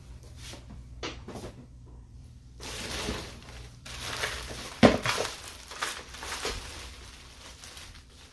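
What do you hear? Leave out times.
Product packaging being handled and opened: plastic and cardboard crinkling and tearing.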